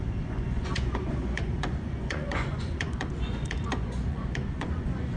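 Plastic control-panel buttons on an HP Laser MFP 135 series printer clicking as they are pressed again and again to step through its menu. The clicks are short, sharp and unevenly spaced, about two or three a second, over a steady low hum, with a brief rustling burst near the end.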